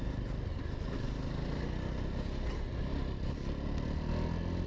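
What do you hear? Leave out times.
Jawa 42's single-cylinder engine heard from the saddle, accelerating hard and pulling well, its pitch climbing steadily.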